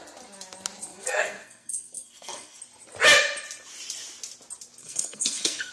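Boxer dog vocalizing: a long, wavering whine-like call in the first two seconds, then one loud bark a little over three seconds in.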